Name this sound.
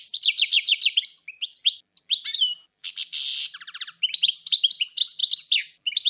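songbird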